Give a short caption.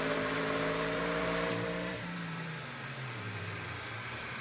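Audi RS6 C8's twin-turbo V8 through a Capristo stainless cat-back exhaust making a full-throttle pull on a chassis dyno.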